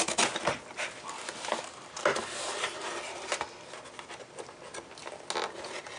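Cardboard mailer box being opened and handled by hand: a few sharp cardboard clicks and taps, the loudest about two seconds in, with soft scraping and rustling between.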